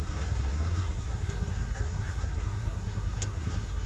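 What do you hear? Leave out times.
CFMOTO ZForce 950 side-by-side's engine running steadily as it drives along a rough trail, with small rises and falls in throttle.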